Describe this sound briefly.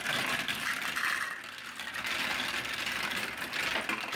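Glass marbles rolling and clattering through a plastic marble run: a steady stream of quick clicks and clinks as the marbles hit the plastic tracks, funnels and one another.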